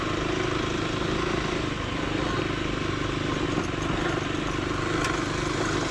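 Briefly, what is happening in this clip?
Motorcycle engine running steadily while riding off-road.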